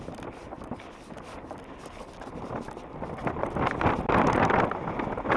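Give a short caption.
Wind rushing over a helmet-camera microphone.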